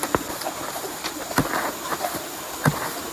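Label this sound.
hand tool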